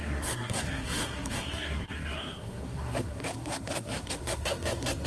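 Graphite pencil scratching on paper while sketching, faint; from about halfway through it turns into quick short strokes, about six a second.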